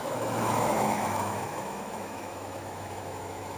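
A car passing by on the road: its tyre and engine noise swells about a second in, then slowly fades away.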